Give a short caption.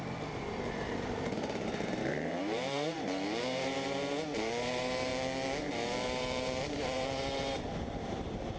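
Dirt bike engine running hard under the rider, heard close from on board, its pitch rising and falling as it accelerates and shifts.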